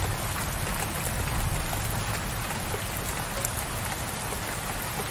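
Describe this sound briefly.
Gentle, light rain falling steadily: an even hiss of many small drops.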